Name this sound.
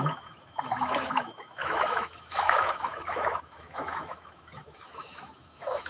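water splashing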